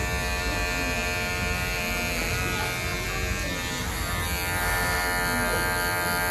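Cordless electric hair clipper running with a steady buzz as it cuts the short hair at the side of the head into a fade.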